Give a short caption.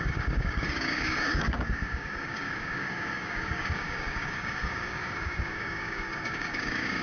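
Off-road motorcycle engine running under way, its pitch rising and falling with the throttle, with several louder bursts of revving and occasional low knocks from the bike riding over the rough track.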